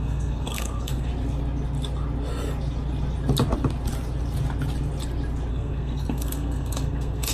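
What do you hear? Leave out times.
Sparse small clicks and crackles of shrimp and crab-leg shells being peeled and handled by hand, with quiet eating sounds, over a steady low hum.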